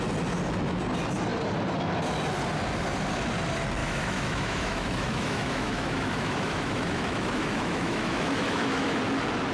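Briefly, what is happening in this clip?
BriSCA F1 stock cars racing round the track, their V8 engines running loud and continuous with no break.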